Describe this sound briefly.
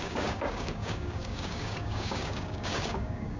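Crumpled brown wrapping paper crackling and rustling as a cat paws and noses through it in a cardboard box.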